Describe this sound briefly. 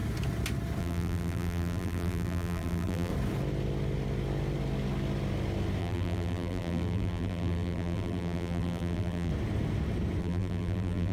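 The twin radial piston engines of a Douglas DC-3, heard from inside the cockpit, run steadily.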